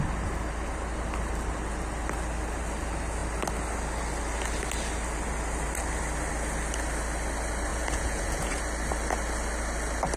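Stiletto heels of patent leather boots clicking on asphalt in slow footsteps, roughly one a second and unevenly spaced, with a sharp double click near the end. Under them is a steady outdoor hiss.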